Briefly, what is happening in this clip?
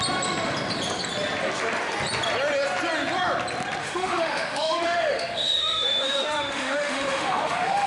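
Youth basketball game in a school gym: a basketball bouncing on the hardwood floor among the voices of players and spectators, echoing in the large hall.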